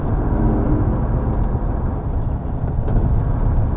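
Truck's diesel engine and road noise while driving, a steady low rumble heard from inside the cab.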